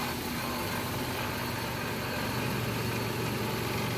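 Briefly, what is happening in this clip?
Small gasoline engine of an antique-style track-ride car running steadily, heard from inside the car as it drives along its guide-rail track.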